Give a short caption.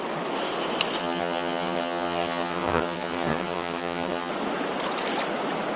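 Shallow river water running steadily over a stony bed, with a few short knocks scattered through it.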